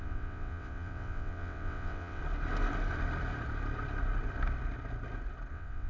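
Honda TRX 250 ATV's single-cylinder engine running as the four-wheeler is ridden over snow, getting louder about two and a half seconds in.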